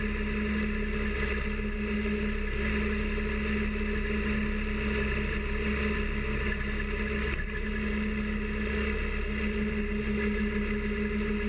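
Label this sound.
minibike engine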